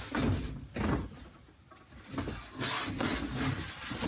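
Laminated solar-cooker reflector panel being folded by hand along its score line: a couple of sharp snaps in the first second, then rustling of the sheet as it is pressed and handled about three seconds in, and a knock near the end.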